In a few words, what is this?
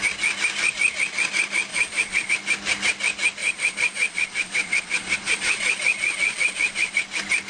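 milling machine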